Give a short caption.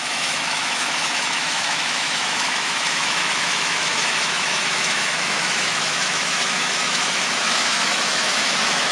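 Fendt 312 Vario tractor working under way with a mounted Vogel&Noot MasterDrill pneumatic seed drill: a steady, loud engine-and-machinery noise with a lot of hiss.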